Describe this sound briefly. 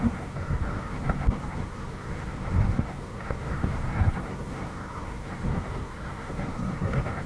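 Wind buffeting the microphone over open sea while a spinning reel is wound in on a popper retrieve, with scattered sharp clicks and knocks.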